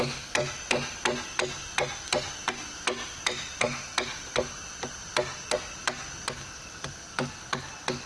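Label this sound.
wood knocking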